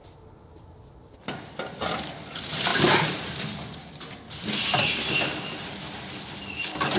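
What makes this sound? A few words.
wire fencing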